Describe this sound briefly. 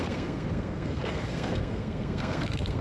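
Wind buffeting the microphone over the low rumble of a boat at sea.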